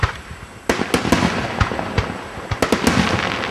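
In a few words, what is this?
fireworks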